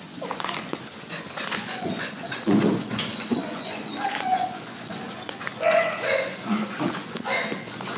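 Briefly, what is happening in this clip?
Several small dogs barking now and then.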